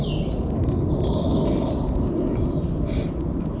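Outdoor ambience: a steady low rumble with a few faint, short bird chirps scattered through it.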